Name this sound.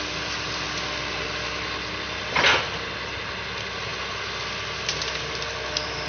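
excavator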